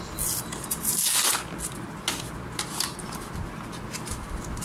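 Stiff clear plastic blister packaging crinkling and crackling as it is handled and cut open with a craft knife. There is a louder crackle about a second in, then short scrapes and clicks.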